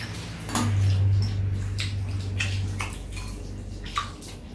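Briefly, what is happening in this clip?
Jajangmyeon noodles being slurped and chopsticks clicking against bowls as two people eat.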